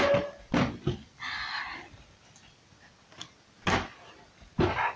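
Plastic water bottle flipped and landing on a hard surface: four sharp knocks and thuds, two close together near the start, then two more about four and five seconds in, with a short rustle in between.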